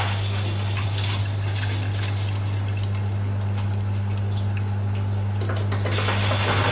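AEG Lavamat 8000-series front-loading washing machine's pump switching on with a steady low hum, and water hissing and dripping as it is sprayed onto the laundry in the drum: the ÖkoMix DirectSpray phase wetting the load. About five and a half seconds in, the water sound grows into a fuller rush.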